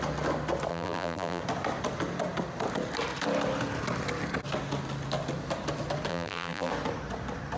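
Skateboard wheels rolling over rough, grit-strewn concrete with a rapid patter of small clicks, broken by two loud sharp cracks of the board on the pavement about three seconds apart: ollie attempts.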